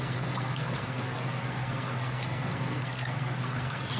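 Two people eating spicy noodles fast: faint chewing, with scattered small clicks of forks in plastic bowls. A steady low hum runs underneath.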